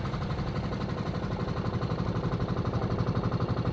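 Banka outrigger boat engine running steadily under way, a loud, fast, even pulsing beat.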